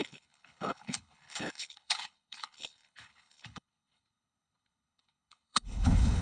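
Hands handling a plastic pistol case and a pistol, with several sharp clicks and knocks. Near the end a single gunshot cracks, followed by a loud, long, deep rumbling boom.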